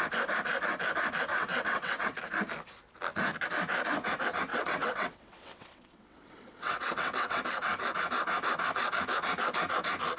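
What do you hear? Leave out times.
Wood rasp filing the edge of a small wooden disc in quick back-and-forth strokes, tapering the bottom board of a shrink pot.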